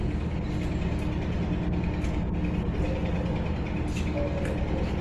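Eating rice by hand: scattered soft clicks and smacks of fingers working rice in a bowl and of chewing, over a steady low background hum.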